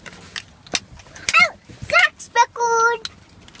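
Young children's voices: short high-pitched calls and one drawn-out, steady call about three seconds in, with a few sharp clicks between them.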